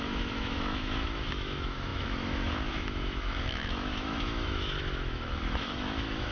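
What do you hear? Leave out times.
Motorcycle engine on the move, its pitch climbing and dropping over and over as the throttle is opened and eased off, over a constant low rumble.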